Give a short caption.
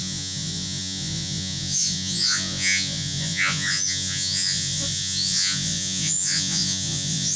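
Long-tailed macaque screaming in distress while a larger male grabs and holds it.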